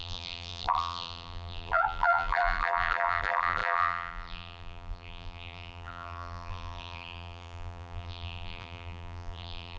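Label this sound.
wild turkey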